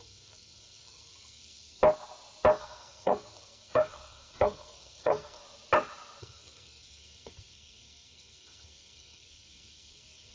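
Seven evenly spaced hammer blows on the wooden house frame, about one and a half a second, each with a short ring, over a steady high hiss of insects.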